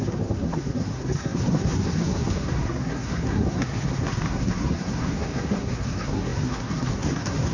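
Steady low rumble of wind buffeting the microphone, mixed with water rushing past a motorboat under way.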